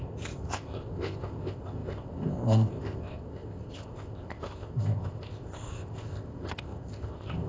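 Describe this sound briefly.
Close-up eating sounds.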